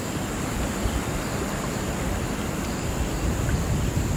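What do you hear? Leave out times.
Crickets chirping in a steady night-time chorus, a constant high shrill tone over a soft hiss.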